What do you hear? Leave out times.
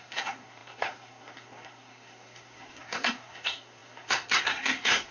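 Hard plastic toilet-seat and hinge parts clicking and clacking against the seat and the porcelain bowl as the seat is fitted.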